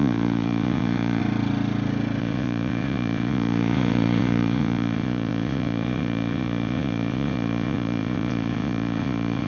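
Predator 2000 inverter generator's small single-cylinder four-stroke engine running steadily, still cold just after starting. Its note swells a little for about a second around three and a half seconds in.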